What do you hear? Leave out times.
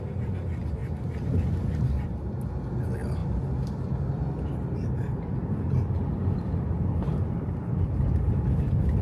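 A car driving slowly along a rough city street: a steady low engine and tyre rumble.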